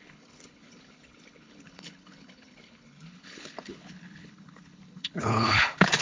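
Ice chunks rattling and a little water sloshing inside a water bottle as it is shaken, starting about five seconds in; the water has mostly frozen overnight.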